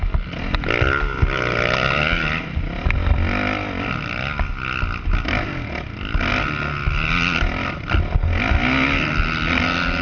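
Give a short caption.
Motocross bike engine, heard from the rider's position on the track: the revs climb and drop again and again as the rider throttles on and off through the ruts and corners. There are scattered knocks and rattles from the bike over bumps.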